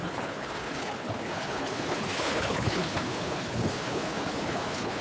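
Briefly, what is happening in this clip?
Ocean surf breaking and washing over rocks at the shore: a continuous rush of foaming water.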